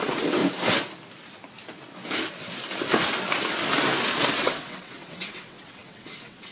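Hands rummaging through packing material in a box, bubble wrap and polystyrene chips rustling and crinkling in several bursts, the longest lasting nearly two seconds.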